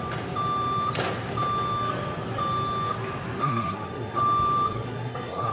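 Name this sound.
lift alarm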